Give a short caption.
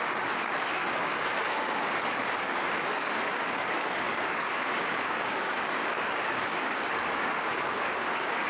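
Audience applauding in a large room.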